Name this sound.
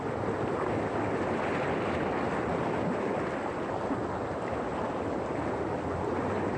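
ocean waves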